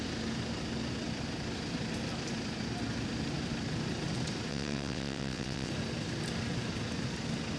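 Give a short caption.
A vehicle engine idling steadily with a constant low hum.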